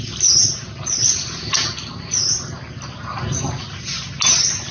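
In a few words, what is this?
bird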